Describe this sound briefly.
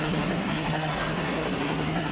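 A steady low drone from a film soundtrack: one held low tone with fainter tones above it over a soft hiss, unchanging throughout.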